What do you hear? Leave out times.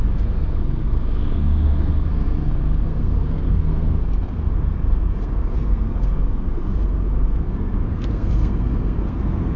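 Low rumble of a car's engine and road noise heard from inside the cabin.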